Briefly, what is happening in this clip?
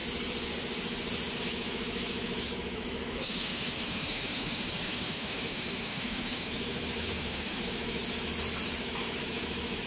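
Compressed-air paint spray gun hissing as paint is sprayed onto a mini bus body, mostly in long steady passes.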